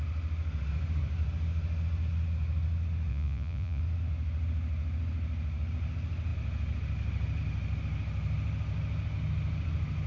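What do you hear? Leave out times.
Honda CRF1000L Africa Twin's 998 cc parallel-twin engine idling steadily.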